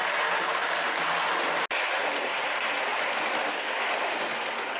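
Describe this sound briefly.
Model railway trains running along the track: a steady running noise of small wheels and motors on the rails, with no deep rumble.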